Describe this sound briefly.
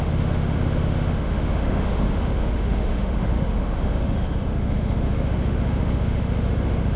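Harley-Davidson Road King's V-twin engine pulling the sidecar outfit along at a steady speed, over a rush of wind and road noise.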